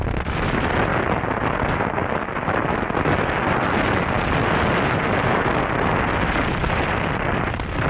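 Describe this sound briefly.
Wind buffeting the microphone of a camera on a moving motorcycle, a loud rushing noise that swells and dips, with the motorcycle's running noise underneath.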